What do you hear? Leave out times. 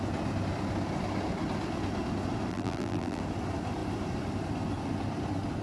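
Yanmar rice combine harvester running steadily under load as it cuts and threshes the crop: its diesel engine and threshing machinery make a constant loud drone with a low hum.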